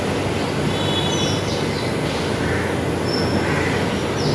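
Steady room ambience with a low hum, with a few faint, short high-pitched chirps or squeaks scattered through it.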